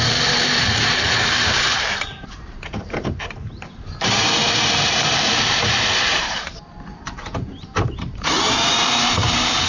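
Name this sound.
cordless drill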